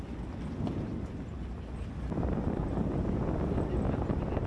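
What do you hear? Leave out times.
Wind buffeting the microphone in the open back of a moving four-wheel-drive pickup, mixed with the rumble of the truck running on a rough road.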